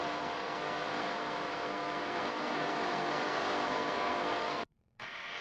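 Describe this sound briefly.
Steady low hum and hiss recorded inside a slowly moving car, with no engine or traffic sound standing out.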